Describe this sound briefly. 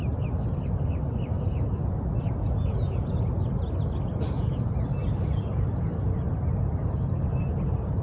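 Birds chirping and trilling over a steady low background rumble.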